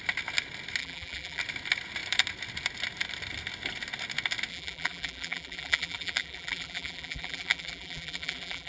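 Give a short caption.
Underwater sound picked up through a camera's waterproof housing: a steady muffled hiss with many irregular sharp clicks and crackles.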